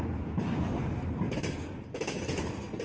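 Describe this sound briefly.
Empty flatcars of a freight train rolling past.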